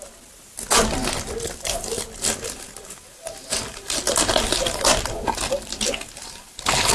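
Gift packaging being torn open and crumpled by hand: faint rustling and crinkling, with a sharp crackle about half a second in and a few more about two-thirds of the way through.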